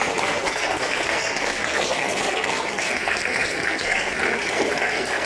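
An audience applauding steadily, a dense even clatter of many hands clapping.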